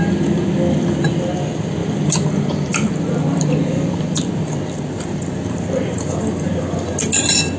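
A person chewing firm, unripe white jambu fruit dressed in chilli sambal, with a few sharp crunchy clicks. The loudest cluster comes near the end.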